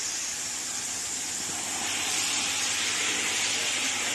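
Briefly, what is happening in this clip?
Hanger metal-clip assembling machine running, with its vibratory bowl feeders: a steady hiss with irregular clicks and knocks from the mechanism.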